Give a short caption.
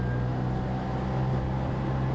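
Yamaha two-stroke outboard motor running with the boat under way.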